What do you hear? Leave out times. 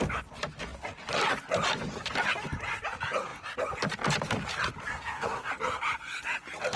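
A pit bull-type dog panting steadily with its mouth open.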